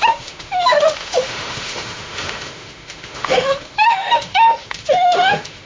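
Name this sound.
dog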